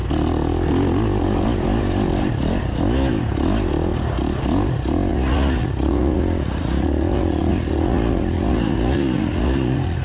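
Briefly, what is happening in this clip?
Off-road dirt bike engine heard on board, revving up and falling back over and over as the throttle is worked, with occasional knocks mixed in.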